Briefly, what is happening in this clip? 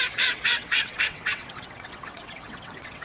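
Mallard quacking.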